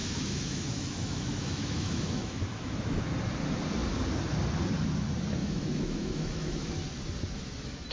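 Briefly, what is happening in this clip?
Steady rush of soybeans pouring from a gravity wagon's unloading chute onto a steel pit grate, mixed with the running of the grain-handling machinery and a tractor.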